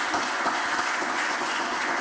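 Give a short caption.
Applause.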